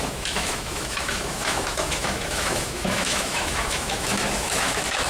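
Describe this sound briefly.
Paper worksheets being pulled out of desks and handled on a tabletop by several children: soft irregular rustles, crackles and light taps.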